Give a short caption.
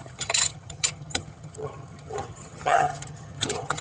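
Ratchet wrench and socket working the thermostat housing bolts, giving scattered metallic clicks and clinks.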